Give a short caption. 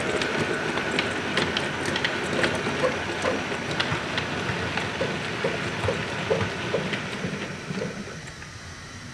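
A model railway diesel locomotive runs slowly along the track hauling a breakdown crane train, on a test run over newly laid track. Its motor gives a steady whine and the wheels click over the rail joints.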